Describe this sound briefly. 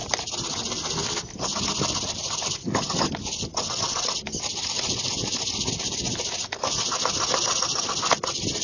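Steel wire brush scrubbing rust off a wet steel chisel.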